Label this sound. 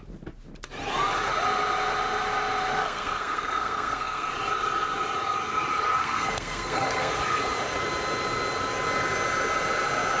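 vacuum cleaner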